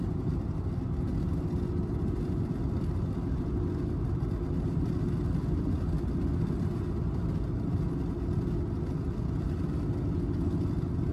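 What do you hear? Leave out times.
Steady road noise inside a car cruising at highway speed: a low, even rumble of tyres and engine that does not change.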